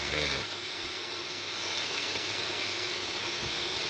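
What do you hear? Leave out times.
Metal lathe running steadily, spinning a motor pump rotor shaft in its chuck: a continuous machine hum and whine. A few short sharp knocks stand out.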